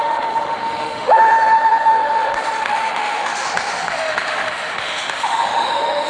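A dog whining in long, high, steady whines. One breaks off about a second in and the next starts right after; it slides down in pitch about four seconds in, and a new whine begins near the end. A few sharp clicks fall in between.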